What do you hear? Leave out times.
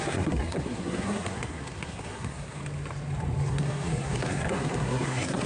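Brush and dry leaves rustling and scraping, with scattered crackles of twigs and footsteps, as a canoe is hauled down through the woods; a low steady drone runs underneath.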